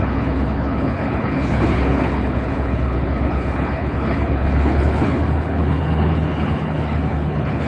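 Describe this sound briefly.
Canadian National train running past.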